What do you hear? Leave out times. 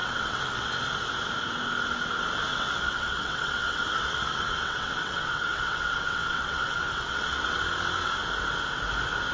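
Motorcycle riding along a city road: a steady, loud running noise of engine and road.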